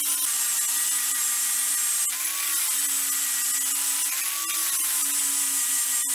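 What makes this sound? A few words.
belt grinder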